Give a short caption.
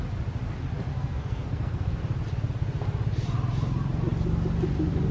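Steady low hum of an engine running, like an idling motor vehicle.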